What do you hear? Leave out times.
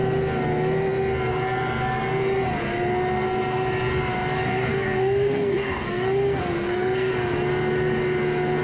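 Yamaha SXR 700 snowmobile's 700 cc three-cylinder two-stroke engine idling.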